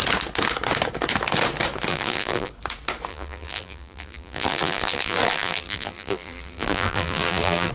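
Plastic snack wrapper crinkling close to the microphone as it is handled and opened, in crackly bursts with a quieter pause of about a second and a half midway.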